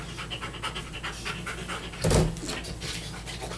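Shaggy dog, an Old English Sheepdog, panting quickly and steadily at close range, with one louder short burst about two seconds in.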